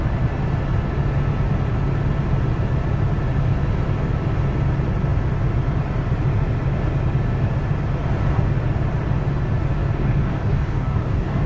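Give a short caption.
Helicopter in flight heard from inside its cabin: steady, loud rotor and engine noise, heaviest at the low end, with faint steady high whines on top.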